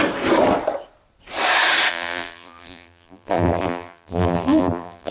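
Handling noise as a chainsaw is pulled out of its fitted hard-plastic carrying case: plastic scraping, rubbing and knocking in irregular bursts, with one longer scrape lasting about a second and a sharp knock near the end.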